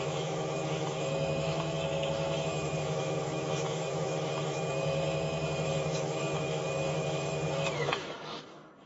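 Wood lathe motor switched on and running at steady speed, a hum with a high whine, while wax is buffed onto the spinning walnut piece with a cloth. About eight seconds in it is switched off and winds down.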